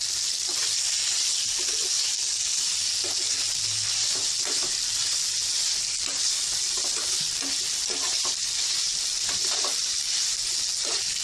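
Marinated chicken pieces sizzling in oil and butter in a frying pan, with a spatula scraping and tapping the pan as they are stirred. The steady sizzle starts suddenly under half a second in, with scattered clicks from the spatula throughout.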